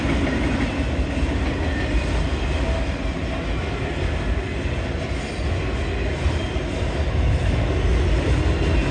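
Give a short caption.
CSX autorack freight train rolling past.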